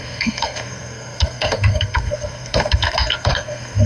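Typing on a computer keyboard: irregular key clicks, a few at first, then two quick runs in the second half.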